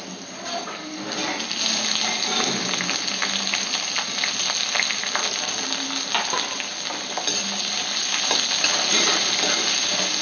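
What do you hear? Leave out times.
Onions, green chillies and garlic sizzling in hot oil in a kadhai, with a metal ladle stirring and scraping against the pan in frequent short clicks.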